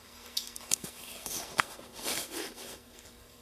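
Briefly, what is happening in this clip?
Handling noise from a handheld camera being moved in closer: scattered sharp clicks and taps with short rustles, over a faint steady hum.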